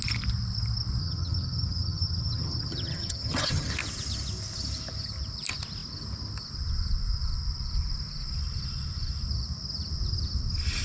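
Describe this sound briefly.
A steady, high-pitched, pulsing chorus of insects, with a low rumble of wind on the microphone and a few sharp clicks and knocks.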